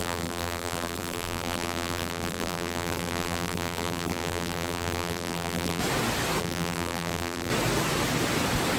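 Steady rush of a waterfall inside a narrow rock gorge, an even noise of falling water without breaks.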